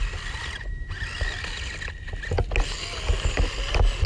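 Small electric motor of a Losi Micro 1:24 rock crawler whining steadily as it crawls over rocks, with scattered clicks and a sharp knock about two-thirds of the way through.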